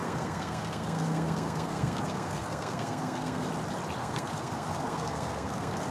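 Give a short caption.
Steady splashing of water pouring out of an outboard motor being flushed through its cooling system with a garden hose.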